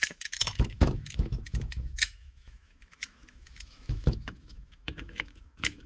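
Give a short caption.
Irregular metal clinks, knocks and rattles as locking pliers work the stripped cover screws of a Webster oil burner fuel pump and the pump is handled on a bench.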